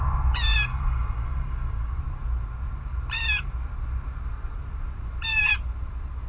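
Blue jay giving three short, harsh jay calls, a few seconds apart, over a steady low rumble.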